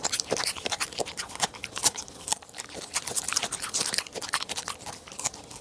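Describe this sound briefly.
A corgi crunching and chewing food from a plate, with quick irregular crunches throughout. The food is freeze-dried treats, cucumber slices and frozen berries.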